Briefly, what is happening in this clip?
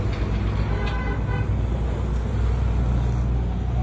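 Street traffic.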